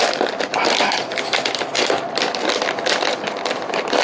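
Plastic LEGO minifigure blind-bag packet crinkling and crackling in the hands as it is squeezed and pulled at to tear it open, in quick irregular crackles.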